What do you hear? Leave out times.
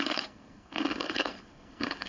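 Crunching of crisp air-fried nurungji (scorched rice crust) being bitten and chewed.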